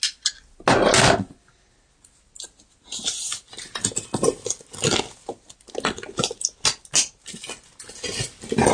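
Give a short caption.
Packaging being torn and crinkled as a new board game box is opened, with scattered clicks and knocks of the box being handled.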